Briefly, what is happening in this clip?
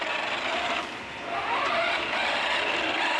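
A small electric drive motor and gearbox of a remote-control toy Audi Q7 whirring as the car runs across a tiled floor, its pitch rising and falling with the throttle.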